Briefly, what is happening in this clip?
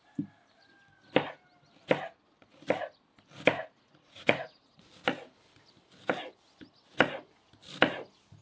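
Knife cutting vegetables on a wooden cutting board.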